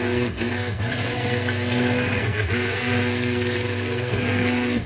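Handheld stick blender running in a bowl of cold process soap batter, blending the oils and lye water toward emulsion. Its motor hums steadily with a few brief breaks and stops near the end.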